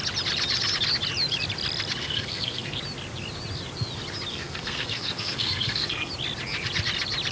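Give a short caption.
Many small birds chirping and twittering in a continuous, dense chorus.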